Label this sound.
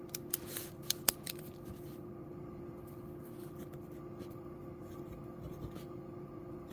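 handheld radio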